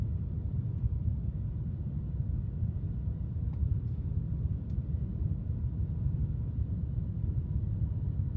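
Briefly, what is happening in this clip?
Cabin noise of the Shanghai Transrapid maglev train in motion: a steady low rumble with a faint steady hum above it.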